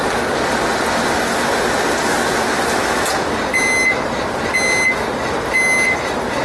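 Microwave oven running steadily, then shutting off about three seconds in as its timer runs out, followed by four short high beeps about a second apart signalling that the cooking cycle is done.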